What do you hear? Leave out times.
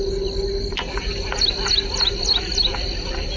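Insects trilling steadily at a high pitch.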